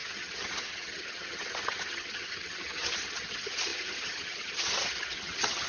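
Steady rushing of a small mountain stream, with a few brief crunches and clicks scattered through it, the loudest about four and a half seconds in.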